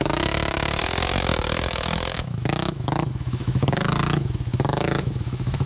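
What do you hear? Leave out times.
Honda Rancher 420 ATV's single-cylinder engine revving up and down under heavy load as it ploughs through deep water and lifts its front end, with water splashing and churning around it.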